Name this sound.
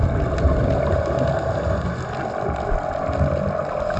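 scuba bubbles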